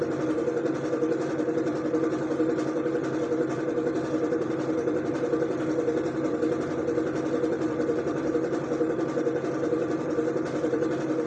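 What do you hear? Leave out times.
Steady, unchanging mechanical hum with a constant low drone and a hiss above it.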